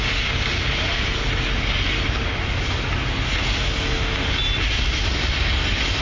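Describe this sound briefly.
Steady low rumble and hiss of city street noise, traffic and site machinery, with a faint whine coming and going.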